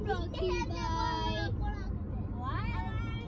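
Young girls' high-pitched voices, with rising calls and one long held sung note about half a second in, over the steady low rumble of the car they are riding in.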